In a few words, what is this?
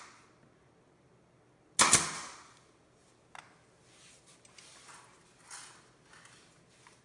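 nail gun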